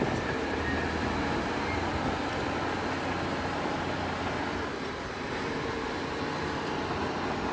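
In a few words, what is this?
diesel engine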